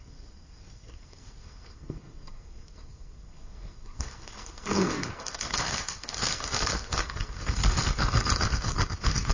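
A crinkly potato-chip bag being handled, its rustle setting in about halfway through and growing louder, then kettle-cooked potato chips poured from it onto a wooden board near the end.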